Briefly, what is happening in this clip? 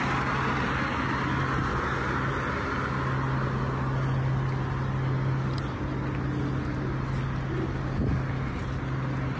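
Road traffic on a city street.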